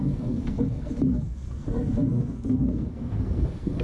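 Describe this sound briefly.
Wind buffeting the microphone on an open boat, a gusty low rumble that rises and falls.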